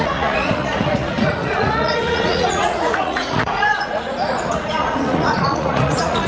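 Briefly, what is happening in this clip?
Basketball game in an echoing indoor sports hall: the ball bouncing on the court, sneakers squeaking, and players and spectators calling out throughout.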